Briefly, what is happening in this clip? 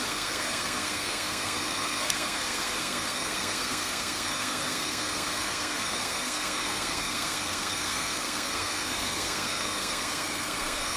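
JBC hot-air rework station blowing a steady hiss of air at about 300 °C onto a circuit board, heating the solder to desolder a charging connector.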